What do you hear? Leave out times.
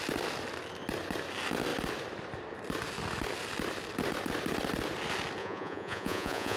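Fireworks display: a dense, continuous run of sharp bangs and crackling from aerial shells and ground fountains.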